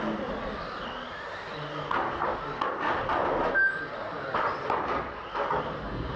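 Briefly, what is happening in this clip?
Electric 1/12-scale GT12 radio-controlled cars racing on a carpet track: high motor whine rising and falling as the cars accelerate and brake, with many sharp knocks of cars striking the track barriers.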